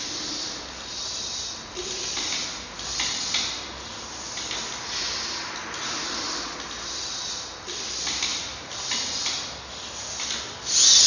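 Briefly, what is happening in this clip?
Servo motors of a six-legged walking robot whining as its legs move.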